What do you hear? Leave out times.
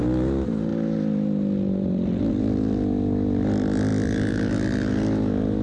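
Race ATV quad's engine heard on board while racing, revving hard with its pitch climbing and dropping again and again as the rider works the throttle and gears.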